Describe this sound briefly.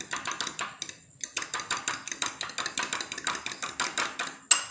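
A metal fork beating an egg in a glass bowl: rapid, even clinking of the fork against the glass.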